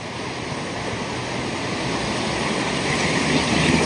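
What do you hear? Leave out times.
A vehicle pushing through deep floodwater: a rush and splash of water that grows steadily louder as it comes closer.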